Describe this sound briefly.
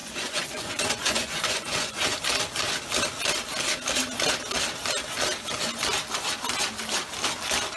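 Salmon fillets frying in oil with chopped herbs.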